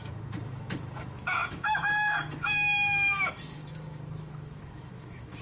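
A rooster crows: a broken run of short notes about one and a half seconds in, then one long held note that drops away just before three and a half seconds in. A few light knocks of a cleaver on a wooden chopping block come before and after the crow.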